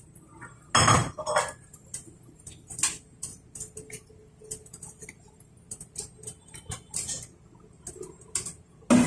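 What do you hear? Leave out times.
A sandwich toasting in a ceramic-coated frying pan, crackling with scattered small pops.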